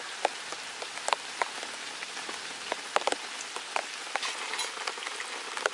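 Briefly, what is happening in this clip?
Steady rain pattering on surfaces.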